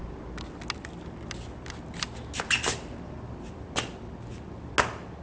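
Irregular handling noise from a handheld camera being moved about: about a dozen short taps and scuffs, the sharpest near two and a half, three and a half and four and a half seconds in.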